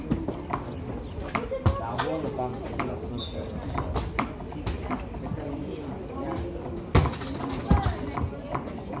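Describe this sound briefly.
Indistinct voices calling out across an outdoor football pitch during play, with scattered short, sharp knocks.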